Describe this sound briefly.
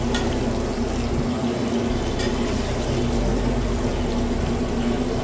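Hot oil bubbling and sizzling around a kadai full of batter-coated green chillies deep-frying into mirchi bajji, with a few clicks of a slotted metal ladle against the pan and a steady low hum beneath.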